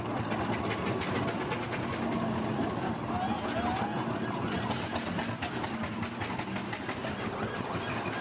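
Steam traction engine running along a town road: a steady, busy mechanical noise with many small clanks and knocks from its moving parts and wheels.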